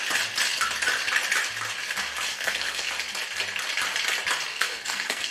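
Ice cubes rattling hard inside a Boston cocktail shaker (steel tin over a mixing glass), shaken vigorously and without pause. It starts abruptly as the shaking begins.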